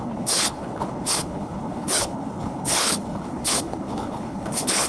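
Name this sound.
spray can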